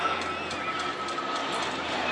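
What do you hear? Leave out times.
Distant, unintelligible voices of players and spectators calling out across an outdoor soccer field, over a steady low hum.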